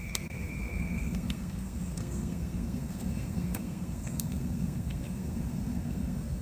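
Gray squirrel gnawing kernels off a dried corn cob: scattered short, sharp crunching clicks, over a steady low rumble of background noise.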